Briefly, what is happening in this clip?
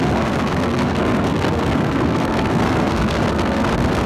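Cruiser motorcycle riding at highway speed: loud, steady wind rushing over the microphone.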